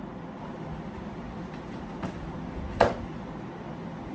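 Firecracker packets being handled: a faint tap a little after two seconds, then one sharp knock about three seconds in, as of a cardboard box set down hard, over a steady background hum.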